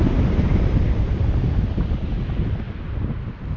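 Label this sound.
wind noise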